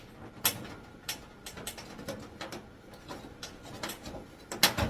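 Scattered small clicks and taps of fingers working a plastic lamp-holder fixture loose from a tanning bed's metal panel, with a louder knock about five seconds in.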